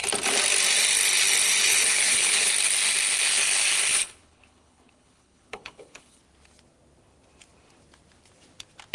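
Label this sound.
power ratchet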